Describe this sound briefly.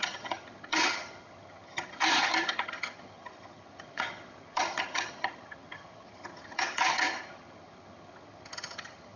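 The bare mechanism of a Saldorita mechanical adding machine, a Swedish adder of about 1938–39, clicking and clacking as it is worked by hand.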